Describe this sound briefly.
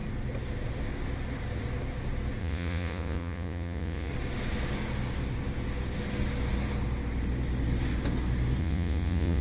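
MAN TGS 18.400 truck's inline-six diesel engine running steadily at low revs in a high gear, heard from inside the cab, with tyre and road noise.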